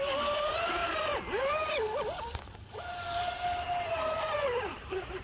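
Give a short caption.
SSS 2960 3000kv brushless motor of an electric RC speedboat whining at speed, its pitch rising and falling with the throttle.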